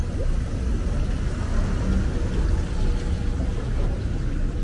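Steady outdoor ambience in light rain: an even hiss of rain with a low rumble underneath.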